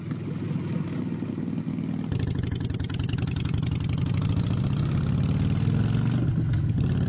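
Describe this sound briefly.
Harley-Davidson Sportster V-twin engines, an XL 1200, a Nightster 1200 and an Iron 883 with a Vance & Hines exhaust, running and revving as the bikes ride by in turn.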